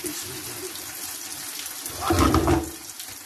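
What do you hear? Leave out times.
Egg-coated chicken shami kababs sizzling in shallow oil on a flat pan: a steady hiss with fine crackling.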